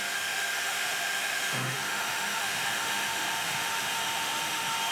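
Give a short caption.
CNC router spindle running at a steady speed with a high whine while the head traverses the board.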